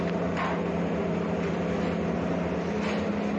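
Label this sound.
metal striking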